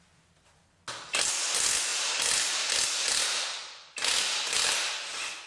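Ratchet wrench cranked in quick back-and-forth strokes, clicking in two runs with a short pause between, loosening the engine mounting bolts of a Yamaha XT225 motorcycle.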